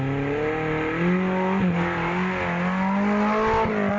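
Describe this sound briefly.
A Suzuki 4x4 off-roader's engine revving hard on heavy throttle, its pitch swinging up and down.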